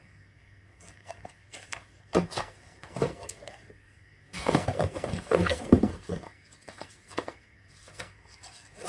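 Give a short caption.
Handling noise: scattered small clicks and taps.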